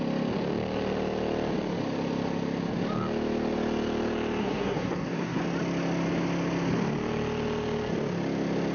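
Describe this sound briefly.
Competition car-audio system in a Chevrolet Tahoe playing a bass-heavy track at high volume for a Park and Pound SPL measurement.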